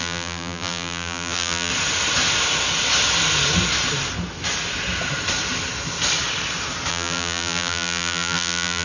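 Steam locomotive hissing steadily as steam jets from its open cylinder drain cocks, easing briefly about four seconds in.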